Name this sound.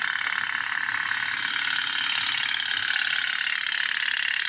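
pop-pop boat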